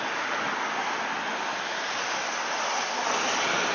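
Steady rushing drone of a freight train led by GE ET44AH diesel-electric locomotives, still far off and approaching, growing a little louder near the end.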